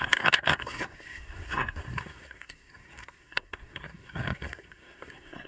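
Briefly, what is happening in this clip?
Dry grass and briars rustling and scraping against a hunter's clothing as he pushes through the brush on foot.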